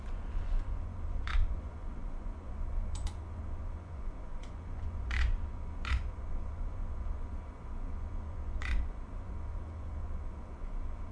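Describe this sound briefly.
Typing on a computer keyboard.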